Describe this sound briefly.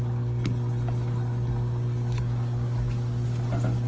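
A steady low electrical hum with several even tones.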